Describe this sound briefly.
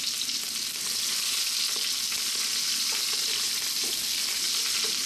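Chopped onion and fennel seeds sizzling steadily in hot sunflower oil in a wok on high heat.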